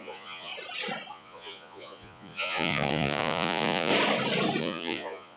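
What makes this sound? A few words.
sea wave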